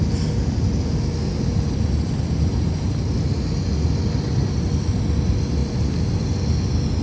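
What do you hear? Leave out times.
Steady low rumble of an Airbus A321's engines and rushing air, heard from inside the passenger cabin on the approach, with a faint steady hum running through it.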